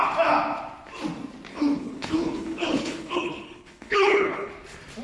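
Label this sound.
human voice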